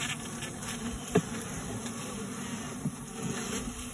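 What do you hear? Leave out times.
Honey bees buzzing steadily in an open nuc box, a wavering hum from a crowded colony.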